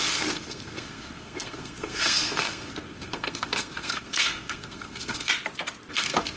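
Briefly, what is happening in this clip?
Irregular plastic clicks, taps and rustling from hands working on the chassis of a disassembled HP Smart Tank 513 printer, pulling a sensor wire free of its routing.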